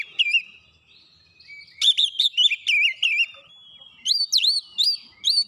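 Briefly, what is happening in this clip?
Oriental magpie-robin singing.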